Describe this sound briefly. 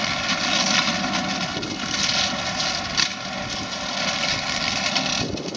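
Renault 155.54 tractor running steadily while its tractor-mounted flail hedge cutter shreds hedge branches.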